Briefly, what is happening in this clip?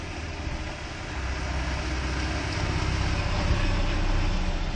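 Diesel engine of a box lorry passing close by on a slushy road.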